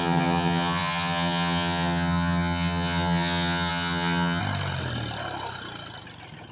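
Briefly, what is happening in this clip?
Powertrac 434 DS Plus tractor's three-cylinder diesel engine running as it pulls a trailer loaded with mud.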